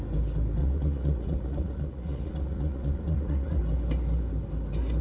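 Steady low rumble, with a few faint, brief scrapes of a shovel digging into pine shavings.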